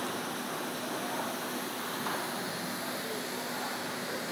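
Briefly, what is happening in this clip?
Tunnel boring machine cutterhead grinding through a concrete station wall as it breaks in, a steady rushing noise of grinding, spraying water and falling rubble with a low steady hum underneath.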